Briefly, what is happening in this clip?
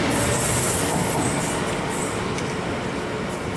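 CP series 3400 electric multiple unit moving off.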